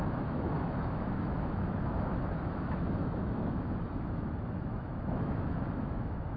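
Steady rushing of big whitewater rapids and falls, an even noise with no breaks.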